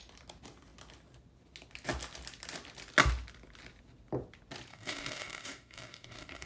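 Plastic MRE accessory packet crinkling and rustling as it is torn open and its contents handled, with a sharp thump about three seconds in.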